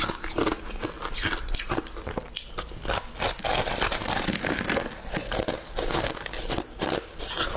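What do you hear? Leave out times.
Close-miked chewing of mouthfuls of freezer frost: a dense, continuous run of crisp crunches and crackles as the icy frost is bitten and ground between the teeth.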